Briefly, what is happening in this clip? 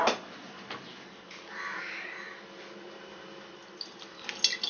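Liquid poured from a glass pot into an empty glass jar.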